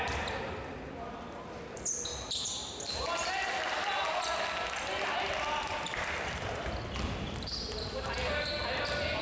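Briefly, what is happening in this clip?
Basketball bouncing on a hardwood gym floor during play, with players' voices calling out throughout.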